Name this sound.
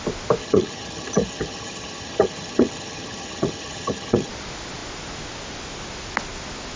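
squirrel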